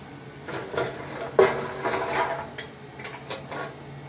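Handling noises around a sheet-copper model on a workbench: a string of light knocks, clicks and rubbing, the loudest a sharp knock about one and a half seconds in, over a steady low hum.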